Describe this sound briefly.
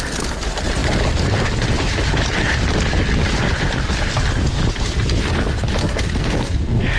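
Mountain bike descending fast on a wet dirt trail: wind buffeting the camera microphone, with tyres on dirt and the bike's chain and frame rattling over bumps.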